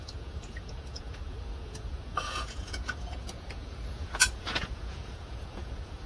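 A hot steel knife blade cooling in a bucket of quench oil, giving faint scattered ticks and crackles, with a short cluster of clicks a little before halfway and one sharper click just after halfway, over a low steady rumble.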